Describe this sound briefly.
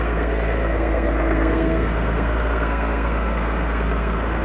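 A vehicle engine idling steadily.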